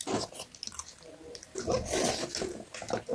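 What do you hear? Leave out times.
Children eating momos: soft, irregular chewing and mouth sounds, with light clicks of spoons and forks in ceramic bowls.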